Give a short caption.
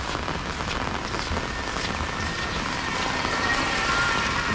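Heavy rain falling steadily.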